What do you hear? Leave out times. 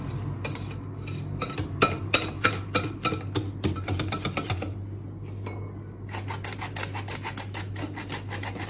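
Wire whisk beating cake batter in a glass bowl, its wires ticking rapidly against the glass.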